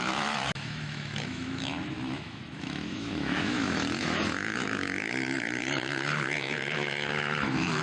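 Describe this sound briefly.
Motocross bikes racing past on a dirt track, their engines revving up and down repeatedly as riders accelerate and back off.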